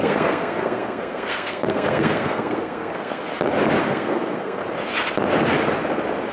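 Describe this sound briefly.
Kimbolton 'Samurai' 19-shot firework cake firing, whirling silver tails rising to purple peony bursts.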